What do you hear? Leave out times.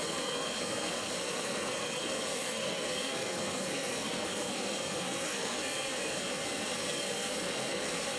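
Boeing 777-300ER's GE90 turbofan engines running at idle thrust as the airliner taxis in: a steady jet rush with a thin high whine held over it.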